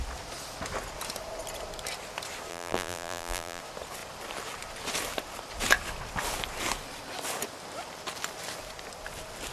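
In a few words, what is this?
people talking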